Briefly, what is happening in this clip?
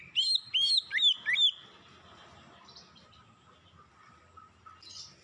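Oriental magpie-robin (kacer) singing in loud phrases of rapid, sharp whistled notes.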